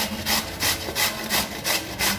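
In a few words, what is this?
grater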